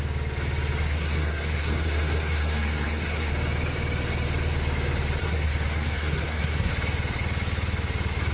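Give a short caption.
BMW R1200RT's boxer-twin engine idling steadily.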